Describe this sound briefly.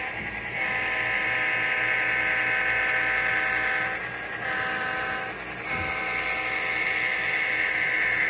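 Model diesel locomotives and freight cars running past on the track.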